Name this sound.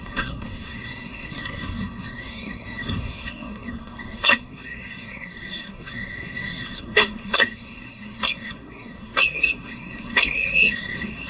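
falcon chick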